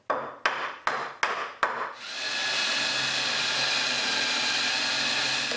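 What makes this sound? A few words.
hammer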